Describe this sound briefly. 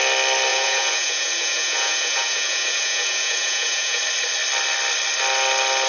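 Milling machine running with an end mill cutting the edge of a cast aluminium puck.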